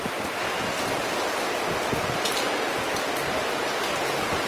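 Steady downpour of typhoon rain with wind. Gusts rumble on the microphone just after the start and again near the end.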